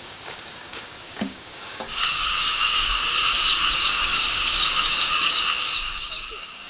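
Dense chorus of calling frogs and insects. It starts suddenly about one and a half seconds in and cuts off about half a second before the end. A couple of faint knocks come before it.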